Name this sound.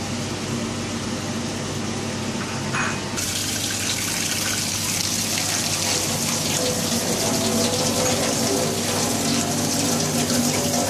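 water tap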